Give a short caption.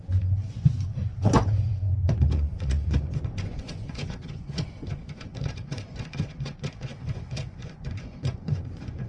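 Irregular clicks, taps and scrapes of hand work on a plastic consumer unit as a wire is trimmed, pushed into its terminal and the terminal screw is turned with a screwdriver.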